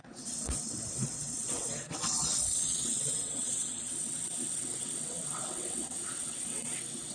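A 3 W UV laser marking machine engraving glass: a high hiss starts with a click about half a second in and grows louder for a couple of seconds. It then drops to a softer hiss and stops with a click near the end.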